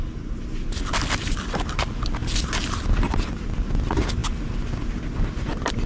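Close-up handling noises: crinkling and rustling with scattered sharp clicks, as confetti is fed into a dyed pigeon eggshell over a plastic bag of confetti. The rustling starts a little under a second in.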